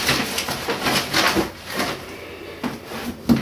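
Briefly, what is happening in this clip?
Small parts and wires being handled on a desk.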